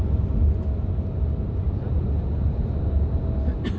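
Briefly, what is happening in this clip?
Steady low rumble inside a coach bus cabin at motorway speed: engine and tyre noise.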